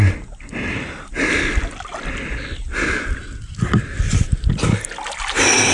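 Water splashing and sloshing around a person standing chest-deep in a river, in a run of short, irregular splashes about once a second.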